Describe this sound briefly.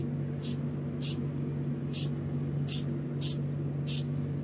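Aerosol can of black spray paint, Diton Black, sprayed in quick short bursts.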